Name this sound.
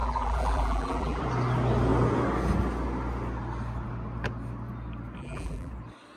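car engine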